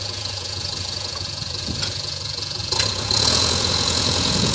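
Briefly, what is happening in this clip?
JCB 3DX backhoe loader's diesel engine running as the machine works, a steady low hum.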